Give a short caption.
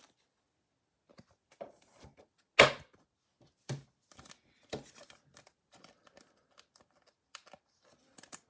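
Trading cards being handled and set down, with scattered soft clicks and taps.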